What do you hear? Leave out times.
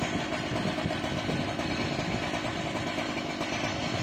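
Chainsaw on an Alaskan chainsaw mill running steadily under load, ripping a slab lengthwise from a pine log.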